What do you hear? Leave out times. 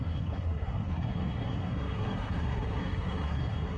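Motorcycle engine running with wind noise on the rider's mic in slow traffic: a steady low rumble.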